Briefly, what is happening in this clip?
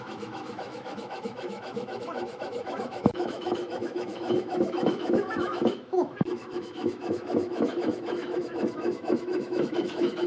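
Hand saw cutting through a round tree-branch log in quick back-and-forth strokes.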